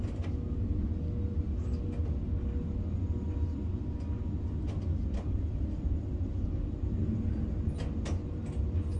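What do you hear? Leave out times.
Steady low machinery hum heard inside a ship-to-shore container crane's operator cab.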